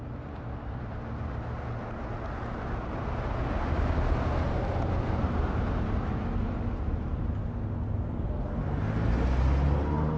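City street traffic: motor vehicles passing close by. Engine and tyre noise swells to a peak about three to six seconds in, then again about nine seconds in with a rising engine note.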